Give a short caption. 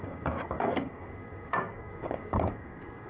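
A steel screwdriver knocking and clicking against a wooden stop block as it is wedged under it and pried up off its friction-fit dowels: a series of irregular sharp knocks.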